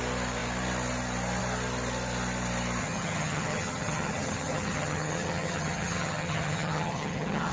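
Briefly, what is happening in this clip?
John Deere 5310 tractor's diesel engine running hard under heavy load as it drags two disc harrows through the soil.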